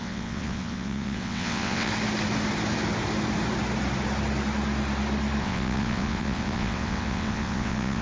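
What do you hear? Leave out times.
Quadski amphibious quad's engine running steadily on the water, with rushing water and wind noise.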